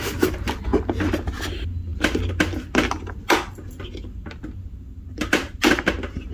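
A series of sharp clicks, some in quick pairs: Blue Point manual switch machines being thrown from beneath, snapping the points of an HO scale Walthers code 83 double crossover across against the turnout's own spring.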